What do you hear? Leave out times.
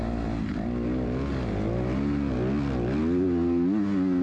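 Dirt bike engine, heard from on the bike, revving up and down continuously as the throttle is worked and gears are changed around the track, with rushing noise over it.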